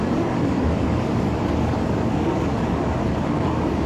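Shinkansen train rolling slowly along the station platform: a steady, even running noise.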